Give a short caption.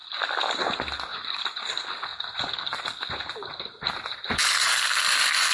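Smallmouth bass fillets frying in a pan over a small wood fire.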